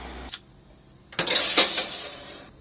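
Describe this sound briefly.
Hands in disposable plastic gloves rustle and tap while shaping cookie dough and setting it out on a tray.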